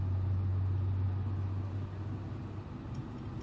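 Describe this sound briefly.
Diesel multiple unit's underfloor diesel engine working hard as the train pulls away, heard from inside the passenger cabin.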